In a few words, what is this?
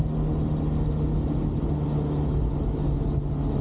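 motorcycle engine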